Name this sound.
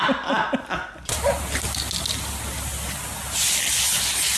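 sprinkler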